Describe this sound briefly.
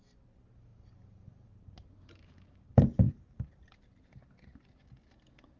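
Hands unwrapping a length of 30-gauge N80 nichrome wire and handling small flush cutters: faint rustling and light ticks.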